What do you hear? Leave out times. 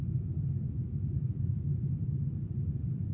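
Steady, low in-flight cabin rumble of a Boeing 787-9, engine and airflow noise heard from a window seat inside the cabin, with no change in level.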